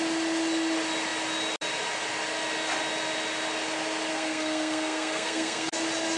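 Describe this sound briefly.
Vacuum cleaner running steadily with a whine that wavers slightly in pitch. It is used to clean the inside of a steel hull ahead of rustproofing.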